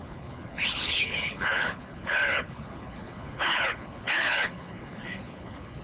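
Hooded crow cawing: five harsh caws in quick succession starting about half a second in, the first the longest, then one faint caw.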